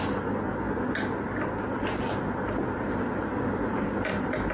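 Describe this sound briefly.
Irregular light clicks and taps of hand tools and plastic fan parts being handled on a workbench.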